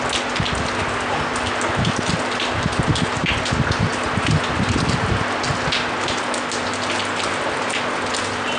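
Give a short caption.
Light rain falling steadily: an even soft hiss with scattered sharp ticks of individual drops landing close by.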